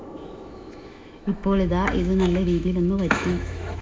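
A ladle stirring and scraping a thick crab masala in a clay pot, with a light sizzle. A woman's voice comes in over it about halfway through.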